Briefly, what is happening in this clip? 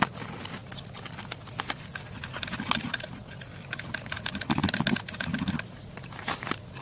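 Close handling noise of plastic artificial foliage being set in place on a craft board.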